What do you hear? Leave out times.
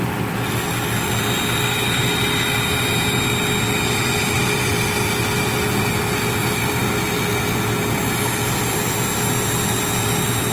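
Large floor-standing band saw running and cutting a thick wooden board along a curve.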